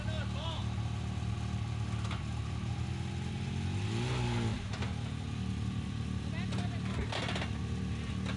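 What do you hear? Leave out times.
Side-by-side UTV engine running steadily at low revs under load while crawling up a rock ledge.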